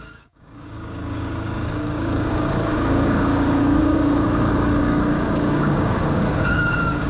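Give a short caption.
A vehicle engine running steadily while on the move, mixed with road and wind noise.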